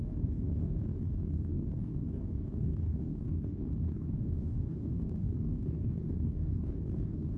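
Steady low cabin rumble of a Boeing 737-800 in the climb after takeoff: its CFM56-7B engines and the rushing airflow, heard from inside the passenger cabin.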